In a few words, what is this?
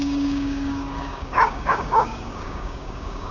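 dog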